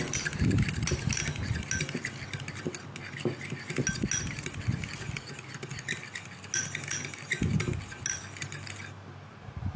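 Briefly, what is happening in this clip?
Metal fork clinking rapidly against a ceramic bowl, whisking dalgona coffee by hand in place of a mixer.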